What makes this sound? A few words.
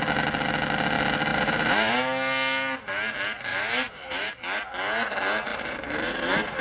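snowmobile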